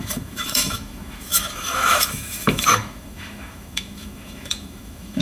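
Bread machine baking pan being handled as a baked loaf is turned out onto a wooden cutting board: a sharp clack about a second in, scraping and rubbing, then a couple of knocks and a few light ticks.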